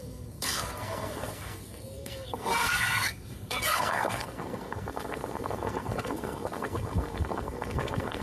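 Thick chicken curry bubbling in a large metal karahi, with a metal spatula stirring and scraping the pan. The sound comes in a few short stretches that break off abruptly in the first half, then settles into a steady bubbling full of small pops.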